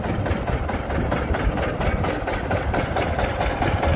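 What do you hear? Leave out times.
1951 John Deere R's two-cylinder diesel engine idling, with a steady pulsing beat.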